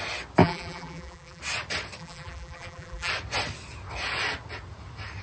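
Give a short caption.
Compressed charcoal scratching across newsprint in faint, irregular short strokes.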